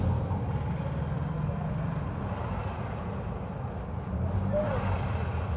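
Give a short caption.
City street traffic heard from inside a vehicle: a steady low engine rumble that swells and eases as traffic moves.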